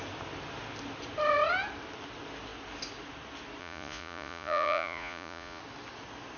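A domestic cat giving two short meows, each rising in pitch at the end, about three seconds apart, over a steady low hum.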